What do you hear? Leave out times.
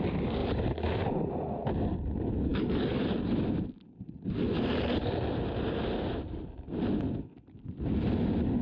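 Loud, rough rushing and churning of surf, heard through a GoPro Hero7 tumbling in the water, with scraping and knocking as it rolls against rocks; the noise drops away briefly a few times.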